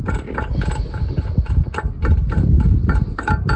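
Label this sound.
oil filter housing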